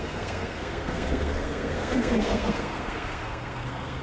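City bus and street traffic going by at an intersection: a steady low engine rumble that swells for a second or so in the middle.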